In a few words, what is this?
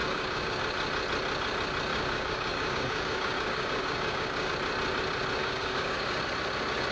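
car engine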